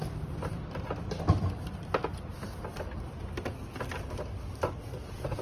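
Scattered light clicks and taps of wires and plastic connectors being handled and pushed into place, with a soft knock about a second in.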